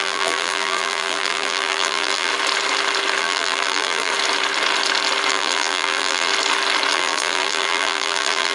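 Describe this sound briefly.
A large pot of water at a rolling boil on the stove: a dense bubbling hiss with fine crackles that grows slightly louder, over a steady low hum.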